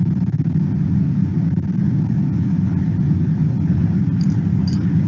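Steady low rumble of background room noise on an open video-call microphone. It cuts in abruptly after a split second of dead silence.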